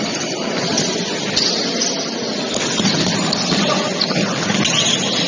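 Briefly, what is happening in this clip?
Basketball game play in a gym: steady room noise with scattered sharp knocks and short high squeaks, the ball bouncing and sneakers on the court.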